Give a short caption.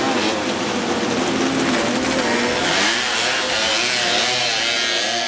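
Several small off-road buggy engines racing on a dirt track, revving up and down as they accelerate and slow through the course. Their pitch rises and falls over and over.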